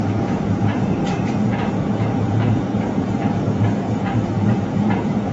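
Panasonic F-EY1511 60-inch industrial ceiling fan running, with a steady, slightly pulsing motor hum and light ticks about once a second.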